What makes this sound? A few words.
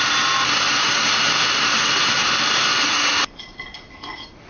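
cordless drill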